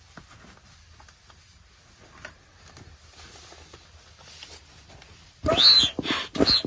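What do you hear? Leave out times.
Low rustling of fabric and hose.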